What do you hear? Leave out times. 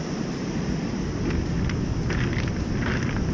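Surf breaking and washing onto a cobblestone beach, with wind on the microphone.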